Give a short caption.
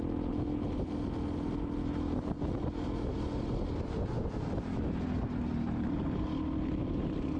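Off-road motorcycle engine running while riding along a dirt track, heard from the rider's helmet with wind on the microphone. The engine note drops and climbs again a few times as the throttle changes.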